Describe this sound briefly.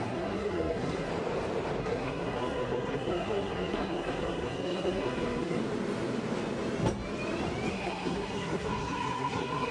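New York City subway train running underground, with a steady rumble and clatter of wheels on rail.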